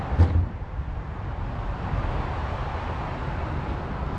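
Steady city traffic noise with a low rumble, and a single short knock about half a second in.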